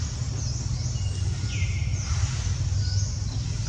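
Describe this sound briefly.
Outdoor forest ambience.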